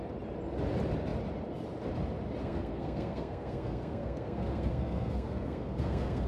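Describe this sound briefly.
Vintage R1-9 subway car running at speed through a tunnel, heard from inside the car: a steady, loud rumble of wheels on rail with a few clacks over rail joints.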